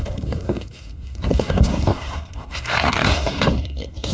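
Paper pages of a board-game rulebook being turned and handled: rustling with small crackles and clicks, and a louder page swish about three seconds in.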